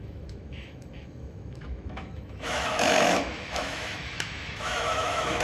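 Handheld power driver run twice, about a second each time, driving bolts at a scooter's front wheel.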